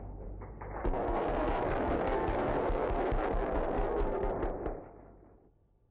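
A crowd applauding, starting loudly about a second in and fading out near the end.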